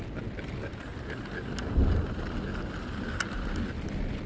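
Steady rain during a thunderstorm, with a low rumble underneath and a louder low thump about two seconds in, plus a couple of sharp drip ticks.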